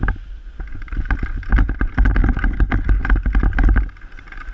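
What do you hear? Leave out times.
Wind buffeting a paraglider pilot's camera microphone through the launch and into flight.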